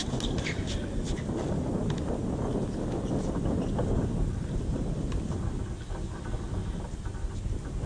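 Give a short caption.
Wind buffeting the microphone: a steady low rumble.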